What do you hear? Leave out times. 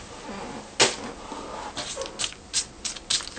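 Baking paper rustling and crinkling as strips of puff pastry are peeled off it, with scattered small clicks and a few sharper knocks on the worktop.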